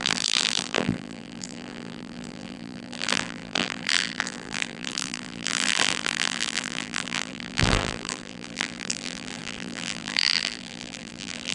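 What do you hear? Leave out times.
Paper towel rustling and rubbing as starter-motor parts are wiped clean.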